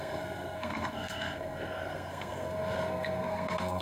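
A few faint clicks of buttons being pressed, one about a second in and a quick cluster near the end, over a faint steady high hum that stops near the end.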